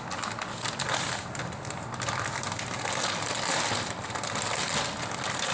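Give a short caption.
Plastic packaging crinkling and crackling as a plastic mailer and a clear plastic garment bag are handled and pulled open.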